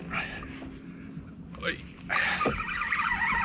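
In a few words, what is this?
fishing reel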